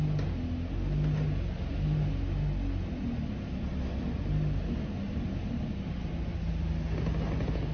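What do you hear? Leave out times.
Inside a moving Alexander Dennis Enviro200 single-deck bus: a steady low drivetrain hum that cuts in and out under a constant road rumble, with a few short rattles from the body and fittings.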